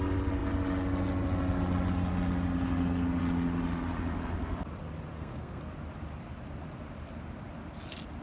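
Helicopter flying over: a steady engine-and-rotor drone with a low beating pulse, its pitch sinking slightly, dropping away about four and a half seconds in. One short sharp click near the end.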